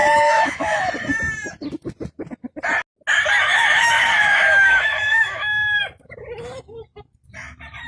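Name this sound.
rooster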